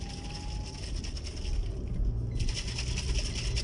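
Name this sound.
shaker bottle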